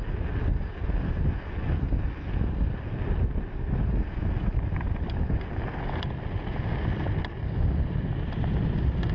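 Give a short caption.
Wind rushing over a handlebar-mounted GoPro on a Trek 4500 mountain bike riding fast downhill on a gravel road, with tyres on gravel and frequent sharp clicks and rattles from the bike over the rough surface.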